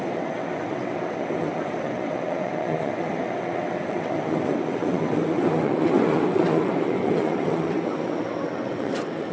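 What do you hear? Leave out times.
Running noise inside a JR Kyushu 303 series electric train's motor car.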